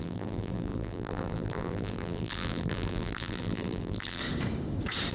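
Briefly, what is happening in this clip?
A heavy-duty floor jack being worked under a truck's front axle.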